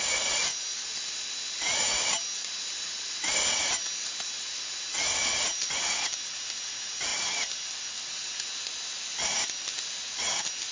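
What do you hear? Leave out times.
A hand plane shaving a hardwood strip.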